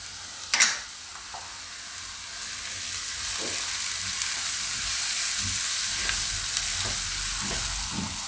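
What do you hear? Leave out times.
Chopped green garlic and green chillies sizzling in ghee in a non-stick kadai.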